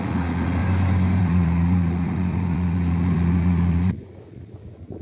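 Kubota DC-70 rice combine harvester running steadily at working speed while cutting rice, a low, even engine hum with machinery noise. It cuts off abruptly about four seconds in, leaving only a quiet background with a few faint clicks.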